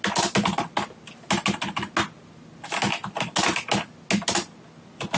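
Typing on a computer keyboard: several quick runs of keystrokes with short pauses between them.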